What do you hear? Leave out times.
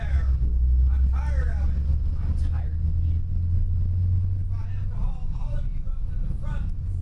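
Bus engine and road rumble heard from inside the passenger cabin, a loud steady low drone, with passengers' voices chattering over it on and off.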